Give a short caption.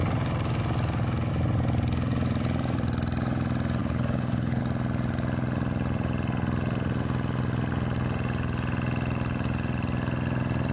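Vikyno RV 125-2 two-wheel tractor's single-cylinder diesel engine running steadily as it pulls its cage wheels through the mud of a flooded paddy field.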